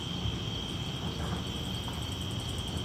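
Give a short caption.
Night insects chirring in a steady high drone.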